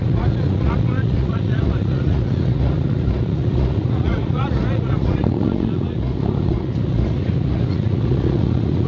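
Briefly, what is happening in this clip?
Street-race cars at full throttle.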